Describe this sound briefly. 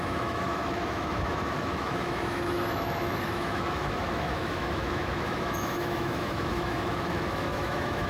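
Car wash exit air dryer blowers running, a loud steady rush of air with a constant whine.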